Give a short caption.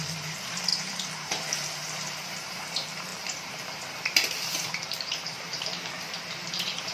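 Parboiled potato strips deep-frying in hot oil in a kadai.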